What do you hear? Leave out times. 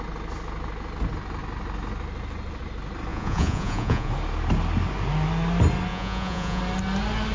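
Zetor Proxima tractor's diesel engine running steadily while it skids logs, with a few sharp knocks along the way.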